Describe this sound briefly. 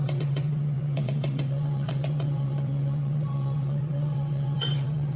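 Light clicks and scrapes of a metal spoon scooping peanut powder into a glass bowl.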